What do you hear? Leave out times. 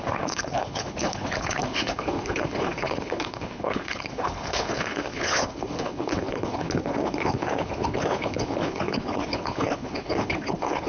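Close-miked eating of a crispy fried chicken burger.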